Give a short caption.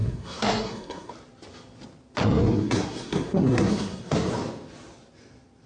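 Feet landing with thuds on a wooden plyo box.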